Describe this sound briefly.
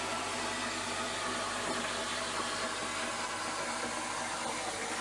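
Plasma cutter torch on a CNC plasma table cutting sixteenth-inch sheet metal: a steady, loud hiss of the arc and air stream.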